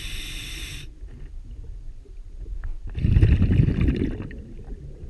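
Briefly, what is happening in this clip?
Scuba diver breathing through a regulator underwater: short hissing breaths in, and longer rumbling bursts of exhaled bubbles.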